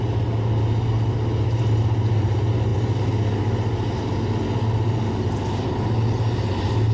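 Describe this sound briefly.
Military boat's engines running steadily as it speeds across the water, a loud low drone that barely changes.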